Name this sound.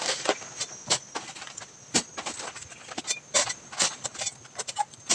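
hoe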